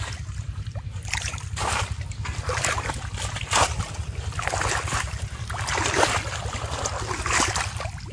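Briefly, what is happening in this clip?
Shallow muddy pond water sloshing and splashing in irregular bursts as a bamboo polo fish trap is pushed into the pond bed and hands grope through the mud. A steady low rumble runs underneath.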